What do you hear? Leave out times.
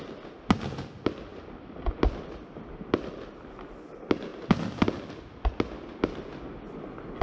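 Aerial fireworks shells bursting one after another.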